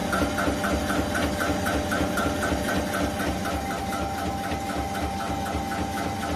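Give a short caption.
Rubber preforming machine running steadily.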